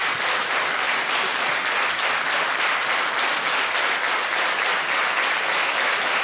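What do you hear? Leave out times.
A large concert audience applauding steadily.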